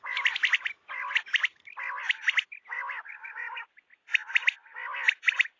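Quail calling: a run of short, rapid call bursts, about one a second, with a brief pause past the middle. These are quail (batair) calls played as a lure for quail hunting.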